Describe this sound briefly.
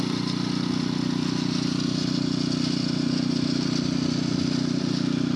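Two-stage gas snowblower's engine running steadily as the machine throws snow.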